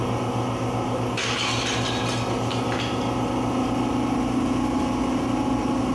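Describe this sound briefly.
A steady low mechanical hum with a few scattered knocks.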